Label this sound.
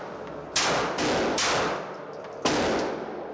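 pistol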